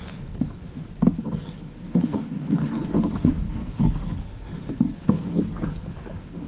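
Water sloshing and knocking irregularly against the plastic hull of a Hobie fishing kayak, with a brief splash about four seconds in.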